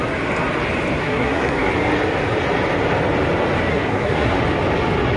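Steady rushing noise of fast-flowing floodwater, growing slightly louder over the seconds.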